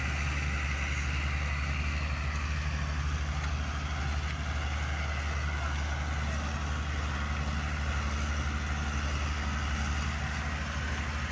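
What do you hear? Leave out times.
Tractor diesel engine running steadily under load, with a deep even hum, as it pulls a rotary tiller (rotavator) churning through the soil.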